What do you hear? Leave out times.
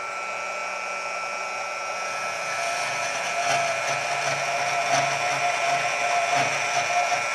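Portable band saw running with a steady high motor whine, its blade cutting through a flat bar of CPM S35VN steel.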